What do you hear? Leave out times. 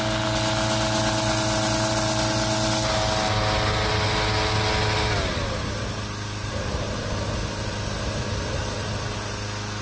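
Small petrol engine of a hot air balloon inflator fan running steadily at high speed, blowing cold air into the envelope.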